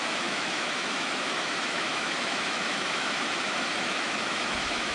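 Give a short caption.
Mountain waterfall pouring down a rock face: a constant, even rush of falling water.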